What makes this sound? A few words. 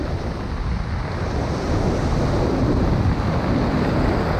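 ocean surf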